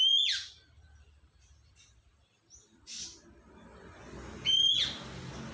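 Pet parrot giving two loud whistled calls about four and a half seconds apart, each a high held note that drops steeply in pitch, with a fainter call between them.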